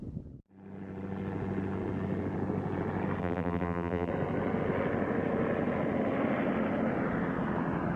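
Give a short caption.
Small helicopter flying low, its rotor and engine running steadily with a low hum.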